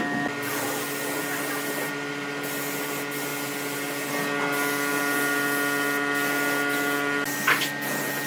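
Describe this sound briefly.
Compressed-air spray gun spraying finish onto a wooden table: a steady hiss over a steady machine hum.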